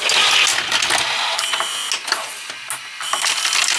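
Sharp mechanical clicks and clatter of a VHS cassette being loaded into a video cassette player, a run of clicks over a steady hiss, loudest near the start and again near the end.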